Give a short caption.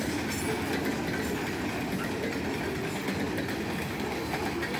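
Freight cars of a passing freight train, covered hoppers and boxcars, rolling by steadily. The steel wheels click rhythmically over the rail joints above a continuous rolling noise.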